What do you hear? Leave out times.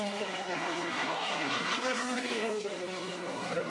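Supercars V8 race car engine running at speed on track. The pitch shifts as the car moves through the corners.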